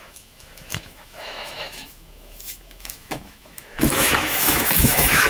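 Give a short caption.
A cardboard box's taped flaps being pulled and torn open.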